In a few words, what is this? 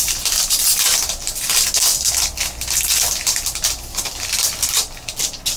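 foil wrapper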